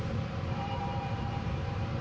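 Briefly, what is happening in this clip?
Mitsubishi traction elevator car travelling down with a steady low ride noise.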